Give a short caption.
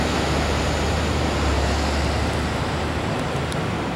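A large truck's engine running close by, a low rumble over steady street traffic noise.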